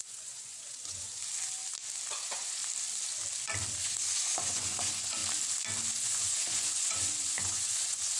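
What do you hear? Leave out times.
Onion, garlic and tomato sizzling in hot oil in a metal wok, with a wooden spatula scraping and knocking against the pan in frequent short ticks as it stirs.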